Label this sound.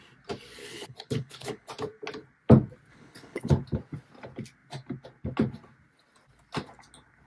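bar clamps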